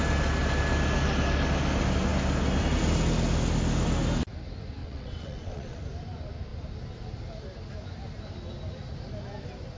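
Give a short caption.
A crowd talking indistinctly over a steady low rumble.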